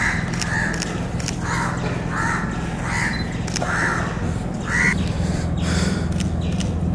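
Crows cawing repeatedly, about one call a second, over a steady low hum, with a few sharp clicks.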